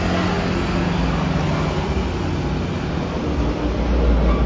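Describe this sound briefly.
Electric hair clipper running with a steady buzz while blending out lines in a fade.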